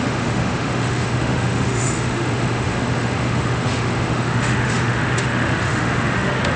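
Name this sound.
vehicle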